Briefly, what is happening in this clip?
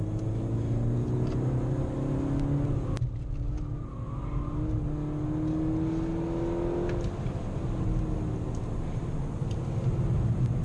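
Volkswagen GTI's turbocharged four-cylinder engine heard from inside the cabin at track speed, over a steady drone of engine and tyre noise.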